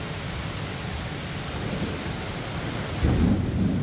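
Heavy rain pouring steadily, with a louder low rumble rising about three seconds in.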